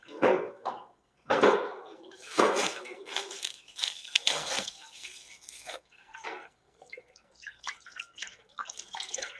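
Kitchen tap running into a stainless-steel sink while carrots are rinsed under the stream, the water splashing unevenly off them and the hands. The splashing is loudest from about one and a half to five and a half seconds in.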